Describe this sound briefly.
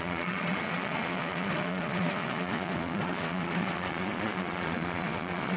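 Street traffic noise: a constant rush of vehicles with a steady low engine hum underneath.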